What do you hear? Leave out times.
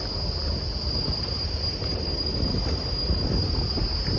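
Insects making a steady, high-pitched drone, over uneven low rumbling that sounds like wind on the microphone. A few brief faint voices come through now and then.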